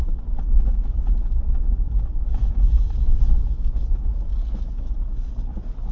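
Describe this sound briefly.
Four-wheel-drive vehicle driving on a rough dirt track: a heavy low rumble of engine and road noise.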